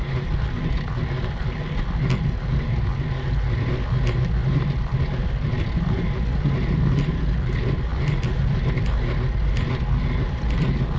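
Steady low rumble of a road bike climbing a steep grade in a low gear, with scattered sharp clicks.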